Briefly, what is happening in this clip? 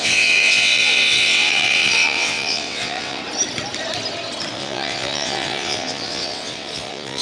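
Indoor basketball gym with spectators talking and a basketball bouncing on the hardwood floor.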